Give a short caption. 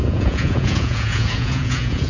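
Motorcycle engine running steadily at low speed as its tyres roll over a steel-grating bridge deck, with a handful of sharp rattles and clicks scattered through.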